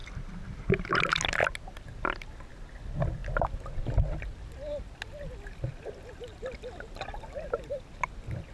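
Action camera plunging into seawater with a loud splash about half a second in, then muffled underwater sound: gurgling bubbles, scattered knocks and low thumps from swimmers moving nearby.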